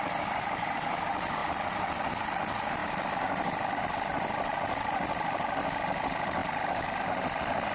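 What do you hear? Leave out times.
Small model hit-and-miss engine running steadily with a fast, even run of strokes, belt-driving an antique pencil sharpener.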